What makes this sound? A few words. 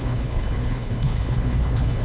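computer mouse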